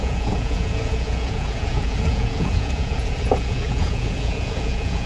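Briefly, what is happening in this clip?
Off-road jeep's engine running as it drives over a rough dirt track, heard from inside the open cab.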